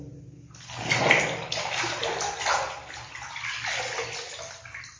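Water splashing and sloshing in a basin of soapy water as a toy vehicle is dipped and scrubbed by hand, in irregular splashes that start about a second in and die away near the end.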